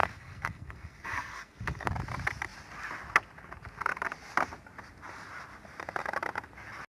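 Scissors cutting through a large sheet of thick paper: an irregular run of crisp snips with the paper crackling, and a couple of sharper clicks in the middle.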